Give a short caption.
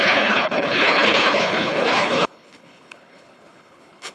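Jet airliner's engines running loud and growing louder as the aircraft passes close.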